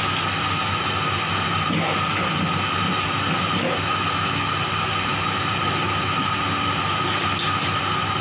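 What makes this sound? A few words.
cookware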